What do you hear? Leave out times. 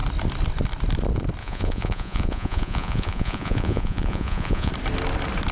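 Wind buffeting and road vibration picked up by a camera mounted on a road bike's handlebars while riding: an uneven rush of noise, heaviest in the low end, with frequent small knocks and rattles from bumps in the road.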